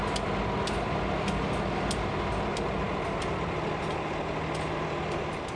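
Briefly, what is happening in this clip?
Two diesel-electric locomotives running at low speed, their engines a steady hum.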